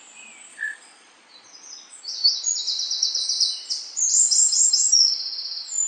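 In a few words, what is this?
bird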